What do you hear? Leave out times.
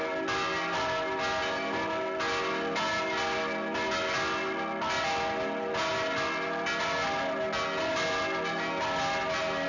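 Full peal of four church bells ringing together: three large baroque bells cast by Anselm Speck of Heidelberg in 1788 and a small one from 1988. Their strokes overlap in a dense, unbroken stream over a sustained ringing hum.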